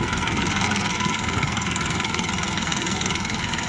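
Old Massey Ferguson tractor's diesel engine running steadily under load as it drags a levelling blade through loose sandy soil.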